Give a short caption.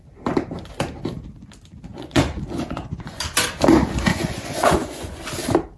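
Cardboard shipping box being opened and unpacked by hand: irregular rustling and tearing of cardboard and packaging, with sharp knocks as boxes are handled on the desk, coming in several bursts separated by short pauses.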